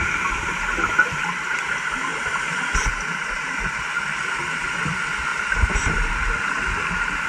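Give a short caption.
Underwater ambience picked up by a diver's camera in its housing.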